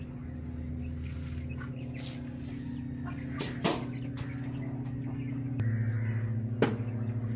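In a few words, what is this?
motor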